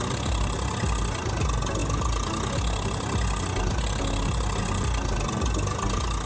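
Tractor engine running steadily, then stopping shortly before the end.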